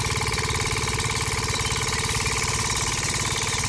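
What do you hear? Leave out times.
Small motor running steadily with a fast, even pulsing hum, driving the belt and rollers of a miniature sugarcane-crusher model as it presses cane.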